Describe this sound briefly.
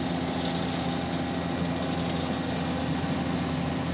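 Vögele Super 1800-3 tracked asphalt paver's diesel engine running steadily with a constant low hum.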